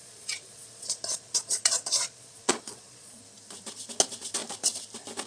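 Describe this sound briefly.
A metal spatula scraping and stirring in a metal wok of fried shallots, curry leaves and dried chillies, in irregular scrapes and knocks.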